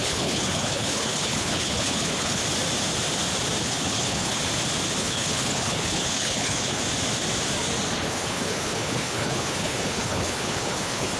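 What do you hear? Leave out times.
Saraswati River waterfall pouring into a narrow rock gorge: a steady, loud rush of falling water.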